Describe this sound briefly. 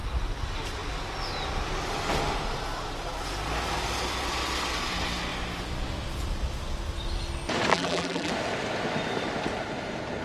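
Vehicle engine and tyre noise as an SUV drives off a hand-cranked river ferry over its metal deck plates.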